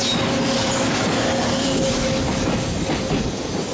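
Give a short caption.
Container freight train hauled by an EF210 electric locomotive passing close by: loud rolling of steel wheels on rail with rapid clickety-clack over the rail joints and brief high wheel squeals.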